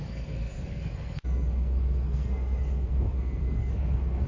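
Low, steady rumble of a car driving on the road. An abrupt cut about one and a half seconds in makes the rumble louder.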